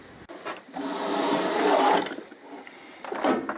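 Steel tool chest drawer sliding on its metal runners: a short scrape at the start, then a longer slide that builds and stops about two seconds in, and a sharp click just before the end.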